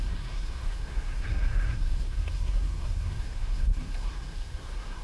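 Low, uneven rumble of wind and sea around an open fishing boat, with one sharp knock about three and a half seconds in.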